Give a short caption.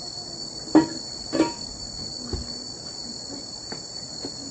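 Steady high-pitched chorus of chirping insects.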